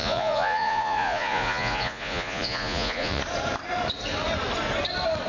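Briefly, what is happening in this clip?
Indoor basketball gym: many voices talking and shouting in an echoing hall, with a basketball bouncing on the hardwood floor.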